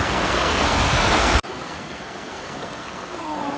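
Steady rush of wind and shallow sea water at the shore. About one and a half seconds in it cuts off suddenly to a quieter stretch of gentle water sound, with a faint short whine near the end.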